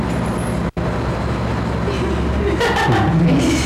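A steady low hum runs underneath, with a brief cut in the sound about a second in. A man's voice, laughing, comes in during the second half.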